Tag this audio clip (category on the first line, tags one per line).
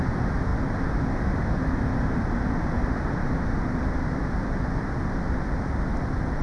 Soundscapes > Nature
natural-soundscape
sound-installation
field-recording
soundscape
nature
raspberry-pi
Dendrophone
artistic-intervention
data-to-sound
alice-holt-forest
phenological-recording
weather-data
modified-soundscape